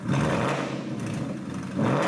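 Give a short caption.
Ford Mustang GT's 5.0-litre V8 through an Armytrix valvetronic cat-back exhaust with the valves open, revved up from idle and let fall back several times.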